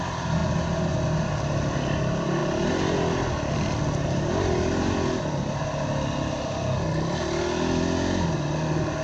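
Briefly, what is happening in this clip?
On-board sound of a Honda CRF dirt bike's single-cylinder four-stroke engine being ridden hard, its pitch rising and falling again and again as the throttle opens and closes.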